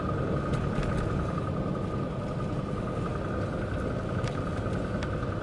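Cab noise of a MAN concrete mixer truck on the move: a steady low engine and road rumble with a thin, steady whine above it and a few faint clicks.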